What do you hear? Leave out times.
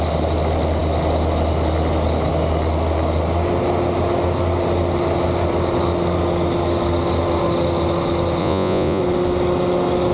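Onboard sound of a small fixed-wing unmanned aircraft in flight: its propeller and motor running steadily under wind noise.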